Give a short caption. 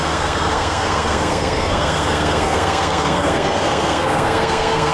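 Kubota M6040SU tractor's four-cylinder diesel engine running steadily under load as it pulls a loaded trailer through mud.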